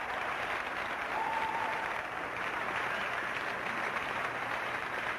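Arena crowd applauding steadily, with two short high tones, one at the very start and one about one and a half seconds in.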